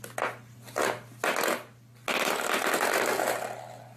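Spring door stop being flicked by a puppy's paw: three light taps, then a little over two seconds in a twanging boing that rings and fades over about a second.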